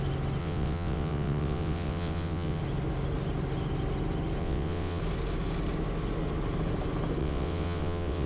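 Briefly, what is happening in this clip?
Helicopter in flight.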